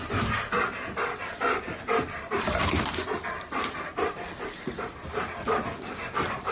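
German Shepherd panting hard and fast in excitement, quick rhythmic breaths about two to three a second. A brief knock sounds about two and a half seconds in.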